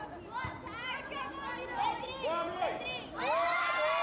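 A group of children shouting and calling out in high voices. A louder, longer shout from several children together starts near the end.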